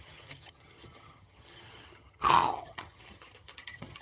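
A man lets out one sharp, loud breath, like a gasp or heavy sigh, about two and a half seconds in, with a few light clicks and knocks of handling around it.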